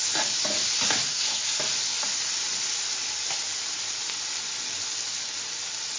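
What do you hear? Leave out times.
Chopped onion and tomato frying in oil in a non-stick pan, sizzling.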